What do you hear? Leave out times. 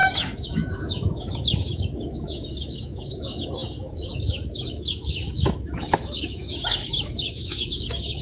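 Sharp taps and knocks of a mason's trowel on stone blocks as a stone wall is laid.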